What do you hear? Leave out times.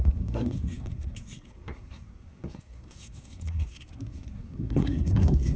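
Paintbrush stirring and scraping acrylic paint around a small metal tin lid: faint quick scratches and taps of the brush against the metal.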